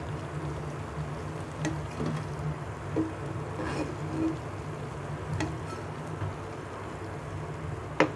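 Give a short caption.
Palm-fruit fritters sizzling in hot oil in a frying pan, with a steady low hum underneath. Scattered short clinks and scrapes of a metal spatula against the pan as the fritters are lifted out.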